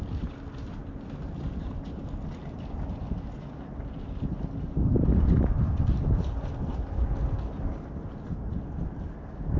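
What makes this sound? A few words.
cow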